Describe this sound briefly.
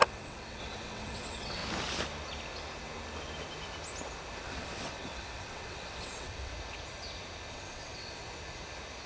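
Woodland ambience with a stationary stump grinder not running: scattered faint bird chirps over a steady low rumble.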